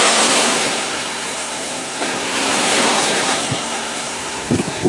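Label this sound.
ocean waves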